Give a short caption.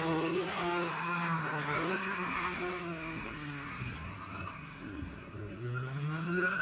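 Mazda MX-5's four-cylinder engine driving through a corner.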